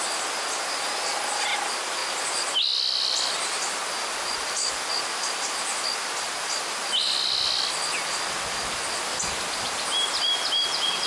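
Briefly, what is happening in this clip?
Wild birds singing in open country.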